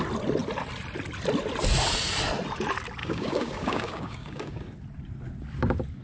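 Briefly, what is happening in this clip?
Plastic sit-on-top kayak moving through calm water: water swishing and lapping against the hull, with scattered sharp knocks and clunks of gear against the plastic.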